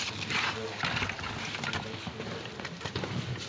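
Indistinct voices in a room, mixed with scattered sharp clicks and knocks.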